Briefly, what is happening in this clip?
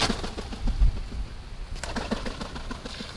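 Muscovy duck taking off from the canal, its wings flapping and splashing the water, in two spells.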